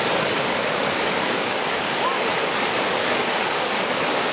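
Ocean surf on the beach: a steady, even rush of breaking waves with no rises or pauses.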